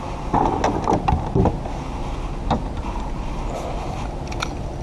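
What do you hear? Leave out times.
A spinning reel and fishing rod being handled in a plastic kayak.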